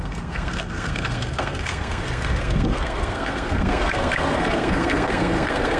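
Wind buffeting the microphone as a bike-share bicycle rolls over paving stones, with small rattling clicks throughout and two louder thumps about two and a half and three and a half seconds in.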